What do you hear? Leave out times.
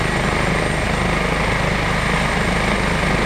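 Airbus H145 twin-turbine helicopter running on the ground with its rotor turning: a steady, even drone of rotor and turbines with a thin high whine over it, unchanged throughout.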